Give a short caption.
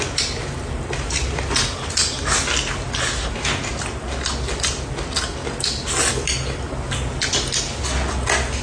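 Eating sounds: chewing and mouth smacks, with many short clicks of chopsticks against a bowl scattered throughout.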